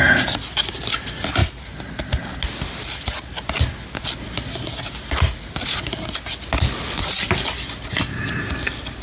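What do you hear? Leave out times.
Baseball trading cards being flipped through by hand, their edges snapping and clicking at irregular intervals as each card is moved to the back of the stack.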